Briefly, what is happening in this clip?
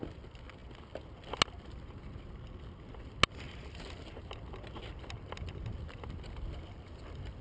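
Merida TFS 800D mountain bike ridden over a dirt and gravel track: a steady low rumble of the tyres on the rough ground.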